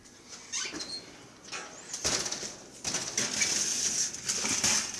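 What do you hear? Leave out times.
A few clicks and knocks.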